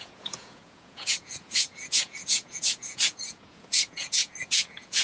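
Fine-mist spray bottle pumped rapidly: two runs of short hissing spritzes, about three a second, with a short pause after the first run.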